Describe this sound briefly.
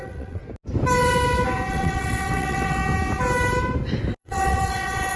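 A two-tone train horn sounding long blasts, switching back and forth between a lower and a higher note over the low rumble of the moving train.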